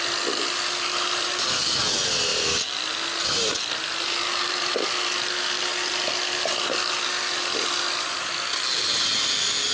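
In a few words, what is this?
power tool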